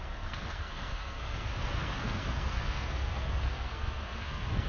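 Small waves washing and splashing against rocks at the water's edge, with wind buffeting the microphone as a steady low rumble.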